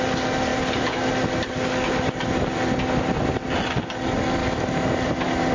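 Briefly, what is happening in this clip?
Purse-seine fishing boat's engine and deck machinery running with a steady hum, under a continuous rush of wind and water.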